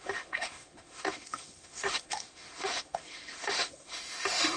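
A wooden stick stirring water in a plastic bucket, with a series of short knocks and sloshes about once a second, as a spray concentrate is mixed into the water.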